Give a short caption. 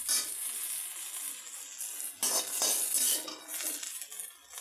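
A slotted steel spatula scraping and clanking against a steel kadhai and bowl as fried okra is scooped out, over a faint sizzle of hot oil.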